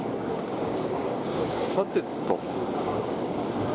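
Electric commuter train moving alongside the station platform, a steady rumble with voices mixed in and a short hiss about one and a half seconds in.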